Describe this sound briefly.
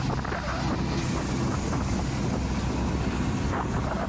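Diesel passenger train pulling away and gathering speed.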